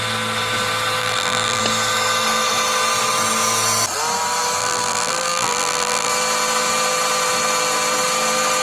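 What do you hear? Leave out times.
Two small electric motors (clone Lego L motors) driving a toy boat's paddle wheels, with a steady high-pitched whine.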